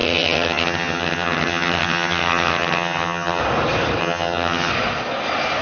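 Airbus A318 taking off on its two CFM56 turbofan engines at takeoff thrust: a loud, steady jet rush that swells a little as the airliner lifts off and climbs away.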